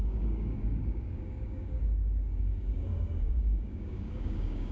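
Deep rumble of a simulated high-speed ride soundtrack played through the speakers of an immersive projection theatre, swelling twice and loudest for a couple of seconds in the middle before easing.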